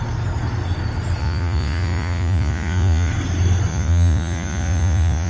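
Amtrak stainless-steel passenger cars rolling past along the platform, a steady low rumble that swells and fades slightly, with faint high-pitched steady tones over it.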